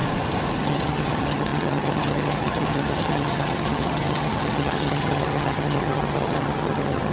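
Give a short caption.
Steady cabin noise of a 2001 Subaru Legacy Outback wagon cruising on a wet road in the rain: an even hiss and rumble of tyres on wet pavement mixed with rain on the car and the engine.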